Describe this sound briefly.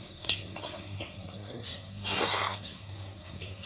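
Close-up eating by hand.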